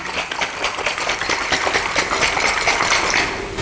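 Water sloshing and splashing inside a small plastic bottle shaken rapidly by hand to dissolve GH-raising mineral powder into reverse-osmosis water; the shaking stops shortly before the end.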